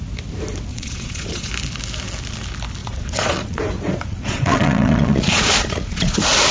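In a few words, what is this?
slime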